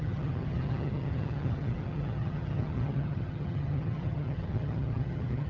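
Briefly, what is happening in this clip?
Freight train rolling past on the rails: a steady, loud low rumble of wheels and cars.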